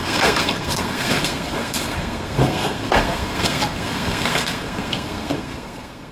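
Light clicks and knocks of small makeup containers and tools being handled and set down on a table. Two sharper knocks come about half a second and two and a half seconds in, and the sound drops out briefly just before the end.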